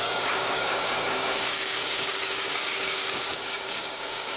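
Pet blow dryer running steadily: an even rush of air over a constant motor hum.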